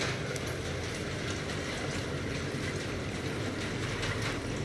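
Aquarium aeration bubbling: a steady fizz of air bubbles breaking at the water surface, with faint scattered pops over a low steady hum.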